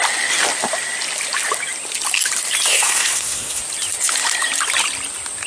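Hooked fish splashing and thrashing at the water's surface as it is reeled in, in irregular splashes and sharp clicks.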